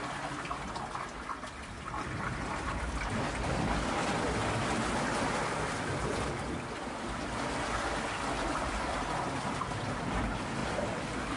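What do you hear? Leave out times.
Ocean surf: waves breaking and washing in as a continuous rushing.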